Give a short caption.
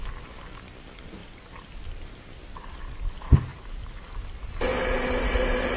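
Water poured from a bottle into a Jetboil stove's cooking cup.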